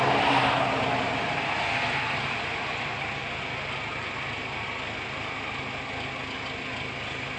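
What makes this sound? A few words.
tractor engine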